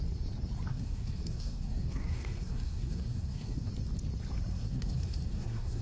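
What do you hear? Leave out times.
Campfire crackling.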